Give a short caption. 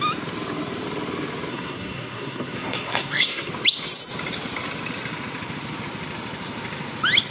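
Baby monkey crying in distress.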